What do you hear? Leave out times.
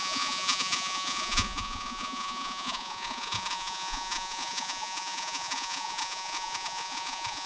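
Water spraying under mains pressure out of the top of a Caroma toilet cistern's ballcock inlet valve that hadn't been screwed on tight enough.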